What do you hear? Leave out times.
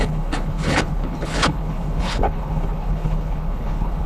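Knocks and clicks of pine table parts being handled during assembly, two of them sharp and loud.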